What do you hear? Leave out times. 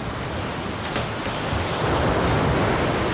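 Sea surf breaking and washing against rocks.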